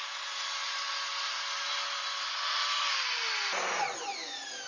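Mitre saw cutting through a melamine board: the motor's steady whine under the loud rasp of the blade in the cut, a trim cut to square the board's end. A little over three seconds in, the saw is switched off and the blade spins down with a falling whine.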